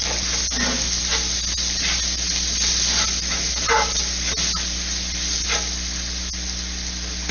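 Butter and caramelized onions sizzling steadily in a cast-iron skillet as a tablespoon of flour is stirred in to make a roux for onion gravy, with a utensil scraping the pan now and then.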